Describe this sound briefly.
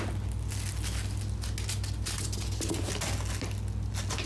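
Kittens pouncing on and scrabbling at a fabric softbox: irregular bouts of rustling and scratching fabric with soft thumps, coming and going.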